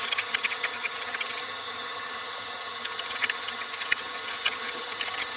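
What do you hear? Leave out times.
Scattered light clicks and taps of a small screwdriver and hands working on a plastic boombox case with a Bluetooth decoder panel set into it.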